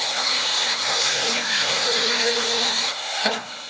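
Angle grinder with a cut-off wheel cutting through steel plate, a loud steady whine that stops abruptly about three seconds in; a single sharp knock follows near the end.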